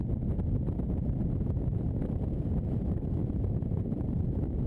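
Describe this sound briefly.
Indian V-twin motorcycle cruising at highway speed, the engine running steadily under heavy wind rush on the microphone.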